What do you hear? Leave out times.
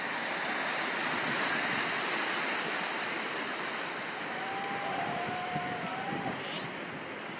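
Whitewater rushing steadily through an artificial slalom course's rapids. There is some wind on the microphone.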